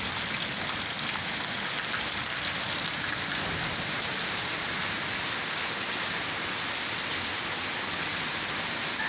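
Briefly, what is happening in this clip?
Monsoon rain falling steadily on concrete ground and rooftops, an even, unbroken hiss.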